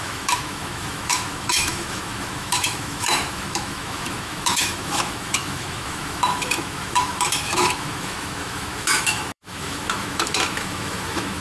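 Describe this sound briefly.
A steel spoon stirring vegetables in an aluminium pressure cooker, clinking and scraping against the pot in many irregular sharp knocks over a steady hiss.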